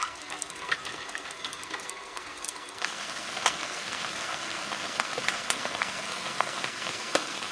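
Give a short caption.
Goose hearts frying in rendered goose fat in a mess-tin pot on a camp stove: a steady sizzle with scattered crackles and pops.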